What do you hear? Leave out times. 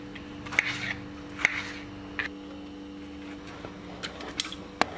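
Kitchen food-prep sounds.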